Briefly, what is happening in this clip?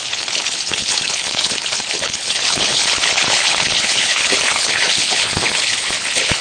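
Sliced onions frying in hot oil in an iron kadai: a steady, loud sizzle full of small crackles.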